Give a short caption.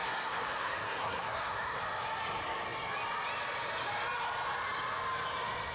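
Handball game sound: the ball bouncing on the wooden court floor amid shouting from players and courtside supporters.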